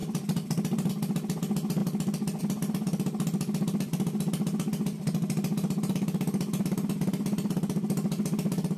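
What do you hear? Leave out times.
Suzuki Raider 150's single-cylinder four-stroke engine running steadily at a constant speed, without revving, on a Walbro 28mm carburettor fed with petrol from a bottle.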